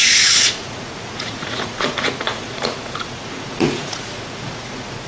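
Hiss of gas escaping as the screw cap is twisted off a plastic bottle of carbonated beer, lasting about a second. After it come a few faint clicks and taps from handling the cap and bottle.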